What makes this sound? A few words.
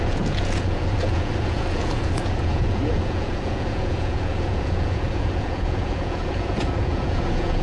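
car engine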